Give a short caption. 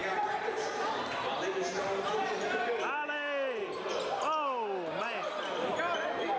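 Basketball being dribbled on a hardwood gym court, with players' and spectators' voices echoing in the hall throughout.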